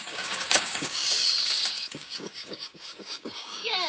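A handful of mixed coins (quarters, dimes, nickels and pennies) dropped onto paper on a wooden table, clinking and clattering as they land and slide, then a few lighter taps as the last coins settle.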